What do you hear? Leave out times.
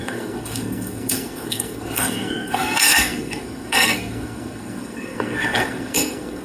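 Cutlery clinking and scraping on plates and a wooden board while a crispy pata is pulled apart: irregular sharp clicks and knocks.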